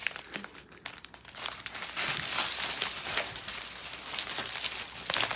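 Plastic packaging of a diamond painting kit crinkling and rustling as it is handled: scattered crackles at first, then steady crinkling from about two seconds in.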